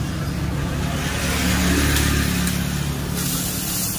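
A motor vehicle driving past on the street, its engine hum and road noise rising and falling away, loudest about one and a half seconds in.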